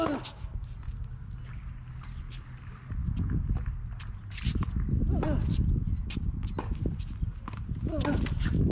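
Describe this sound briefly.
A tennis rally.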